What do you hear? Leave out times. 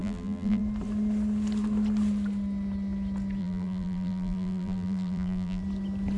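Electric fish shocker humming steadily, a loud buzzing drone that holds one pitch, while its electrode pole is worked through the water.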